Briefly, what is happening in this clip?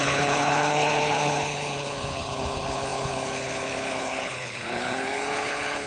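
Ryobi 25cc two-stroke string trimmer revved up and let back down repeatedly as its line head cuts through grass.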